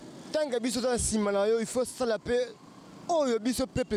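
A man speaking into a handheld microphone in two stretches with a pause between, with faint street traffic noise underneath.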